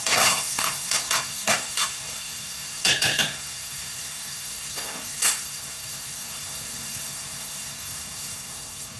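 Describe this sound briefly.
Chopped button mushrooms sizzling in butter in a stainless steel frying pan, stirred and scraped with a metal spoon in many quick strokes.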